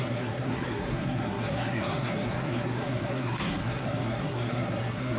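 Steady electrical hum of an R142 subway train standing at the platform, with a low drone and a thin steady tone from its motors and air-conditioning equipment. A single sharp click comes about three and a half seconds in.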